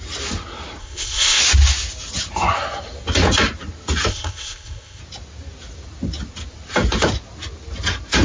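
Hand-handling sounds of fitting a wooden wall board: a rustle and a few scattered knocks and taps as the board is set against the wall and a level is laid on it, the loudest knocks about one and a half and three and a half seconds in.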